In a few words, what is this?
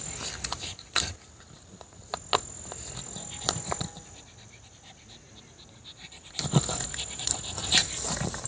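dog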